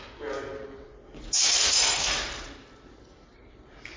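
Langes messer blades clashing and scraping in a quick fencing exchange: two hits about half a second apart, each with a bright ringing smear, echoing in a large gym hall.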